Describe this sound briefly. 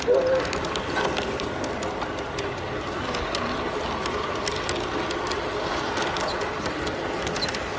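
G scale model train running along outdoor garden track, its wheels clicking irregularly over rail joints above a faint, steady rolling noise.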